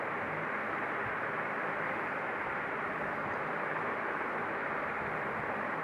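Steady, even hiss of background noise with a faint low hum underneath, unchanging throughout, with no distinct events.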